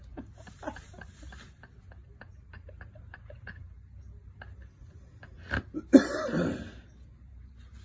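A person coughing once, close by, about six seconds in, after a scatter of soft clicks and rustles.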